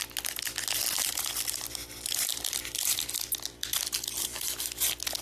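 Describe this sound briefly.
Foil wrapper of a Pokémon trading card booster pack being torn open by hand.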